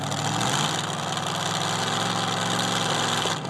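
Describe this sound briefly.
Supercharged engine of a Pro Modified pulling tractor running flat out under load through a pull.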